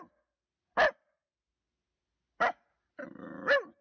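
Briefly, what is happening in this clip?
A young brindle dog barks about six short, sharp barks at a cat.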